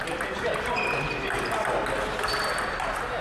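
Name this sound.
table tennis ball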